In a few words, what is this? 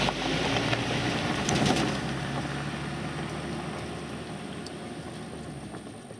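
engine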